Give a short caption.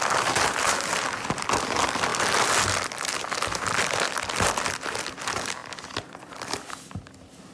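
A plastic shipping bag crinkling and crumpling as it is handled and torn open by hand.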